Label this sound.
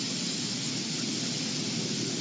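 water spray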